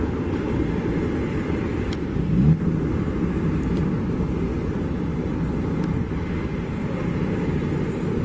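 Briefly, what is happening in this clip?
Airbus A320 airliner's jet engines running at taxi power as it taxis past, a steady low jet noise.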